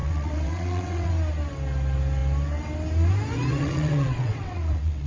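1996 Jeep Wrangler's four-cylinder engine revving up and down under load. Its pitch climbs and falls twice, the higher rise about four seconds in, heard from inside the doorless cab.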